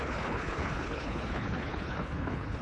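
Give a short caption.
Street traffic: cars and other vehicles passing on a busy road, a steady road noise with a low engine rumble.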